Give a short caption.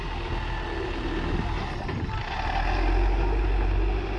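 JCB backhoe loader's diesel engine running under working load with a heavy low rumble.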